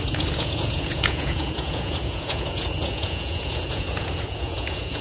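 Night insects chirping in a steady, fast, high-pitched repeating pulse over a low rumble, with a few faint crackles from burning rice straw.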